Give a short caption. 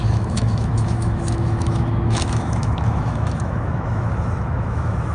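Steady low outdoor rumble.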